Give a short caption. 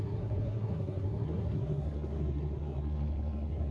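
A 2011 Peterbilt semi truck's diesel engine running steadily while hauling a load, heard from inside the cab.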